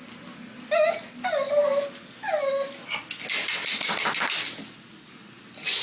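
Staffordshire bull terrier whining: three short whines that each fall in pitch, then a quick run of sniffing about halfway through, and one more short whine near the end. The dog is begging for its ball, which is out of reach.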